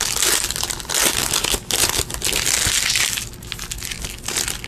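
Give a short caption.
Foil trading-card pack wrappers crinkling and tearing as packs are ripped open, in irregular bursts, with cards being handled and shuffled in between.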